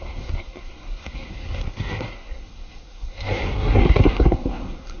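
Close handling noise: a hand and arm moving right by the camera, rubbing and knocking against it and the inflatable kayak, over a low rumble. About three and a half seconds in, a louder creaking rub lasts roughly a second.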